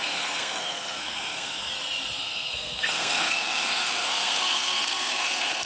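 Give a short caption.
Pencil grinder (die grinder) working a metal pipe, a steady high motor whine under a harsh grinding rasp.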